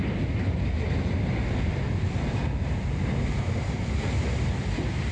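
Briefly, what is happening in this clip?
Crane-mounted hydraulic brush cleaning machine running steadily as its brushes scrub the inside walls of a coal gondola wagon.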